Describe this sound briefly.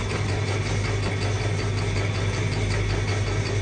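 Steady low mechanical hum that holds unchanged throughout, with no distinct events standing out.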